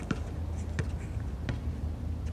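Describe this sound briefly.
A basketball being dribbled on a hard court.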